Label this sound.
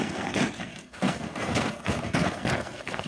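footsteps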